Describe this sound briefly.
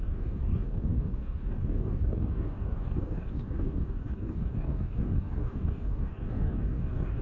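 Suzuki Burgman Street 125 scooter's single-cylinder engine accelerating at full throttle on a top-speed run.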